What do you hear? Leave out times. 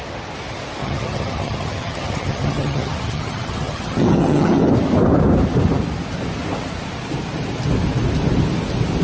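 Heavy rain falling steadily through a thunderstorm.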